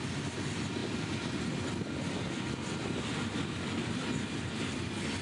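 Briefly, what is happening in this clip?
Loaded centerbeam flatcars of a freight train rolling past: a steady, loud rumble of steel wheels on the rails.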